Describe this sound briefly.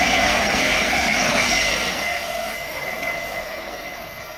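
Great Northern electric multiple unit passing through at speed: steady rumble of wheels on rail with a high whine.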